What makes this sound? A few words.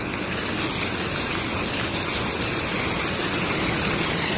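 fountain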